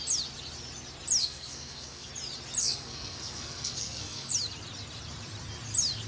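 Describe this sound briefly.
A white-eye (pleci) giving its 'ngecal' call.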